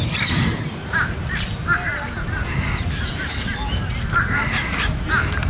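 Monk parakeets giving harsh, squawking calls, short and repeated, several in quick succession, over a steady low rumble.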